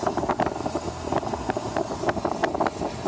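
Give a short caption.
Car on the move.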